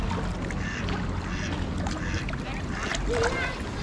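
Small waves lapping against a stony lake shore, with a steady low wind rumble on the microphone.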